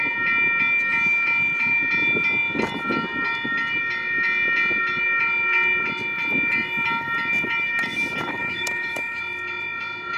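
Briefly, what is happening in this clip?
Railroad grade-crossing bell ringing steadily with the gates down.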